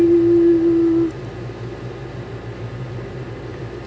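A woman's voice holding one long sung note that ends about a second in, followed by a steady low hum.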